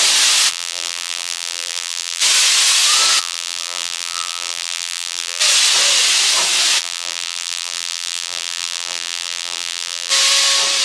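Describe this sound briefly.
Steam locomotive C57 180 venting steam low at its front with a loud, steady hiss that starts suddenly.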